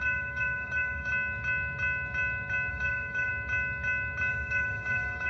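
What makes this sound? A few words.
crossing bell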